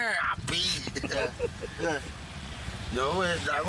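Men talking and laughing over a steady low rumble.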